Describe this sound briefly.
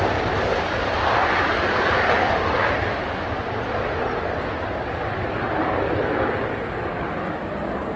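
Mitsubishi F-2 fighter's F110 turbofan in full afterburner through the takeoff roll and lift-off: a loud, rough jet rush with an uneven throbbing crackle.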